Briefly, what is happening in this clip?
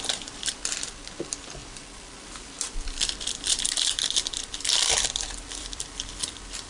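Foil trading-card pack wrappers being torn open and crinkled in a series of short rips and rustles, with scattered clicks and taps from handling the cardboard box and cards.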